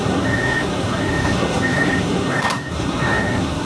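Backup alarm beeping steadily at about one and a half beeps a second, over the steady drone of heavy diesel road-construction machinery running, with a single sharp clank about two-thirds of the way in.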